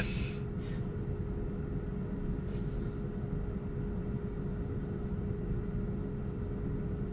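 Steady low rumble of traffic and cabin air inside a stationary electric car, with a faint steady hum. A short hiss comes right at the start, and a fainter one about two and a half seconds in.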